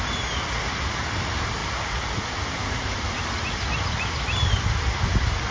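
Low rumble of wind on the microphone, a little stronger about four and a half seconds in, with faint short bird chirps now and then.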